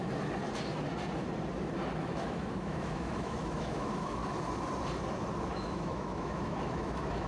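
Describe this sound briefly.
NYC Subway R68/R68A train running on the rails.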